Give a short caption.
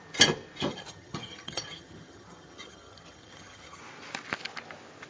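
Dumeril's monitor eating, with scattered sharp clicks and knocks as its jaws work on the food, coming in clusters with a few louder knocks.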